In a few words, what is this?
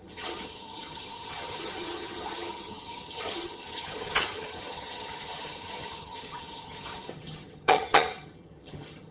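water tap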